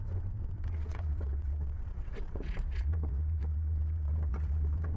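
An off-road 4x4's engine running with a steady low drone as it drives a rough forest track, over many irregular knocks, cracks and scrapes from the body bumping and brushing through branches.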